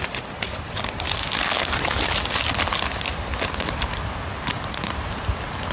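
Plastic MRE ration packets crinkling and rustling as they are handled, with irregular crackles; the loudest burst of rustling comes about one and a half seconds in.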